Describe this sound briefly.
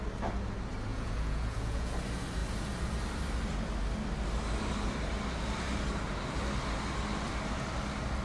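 Steady city street traffic: passing cars and buses making a continuous low rumble.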